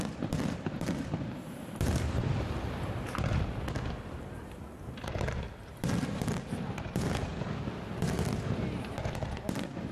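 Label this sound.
fireworks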